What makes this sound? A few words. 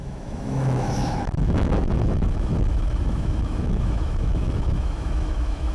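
freight train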